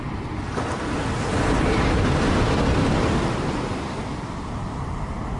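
Ocean surf: a wave breaking and washing in. The rush swells from about half a second in, is loudest in the middle, then dies back to a steady wash.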